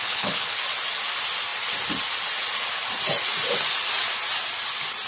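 Cuttlefish tentacles sizzling in hot garlic oil in a wok with onion and green peppers, a steady frying hiss that swells slightly about halfway through.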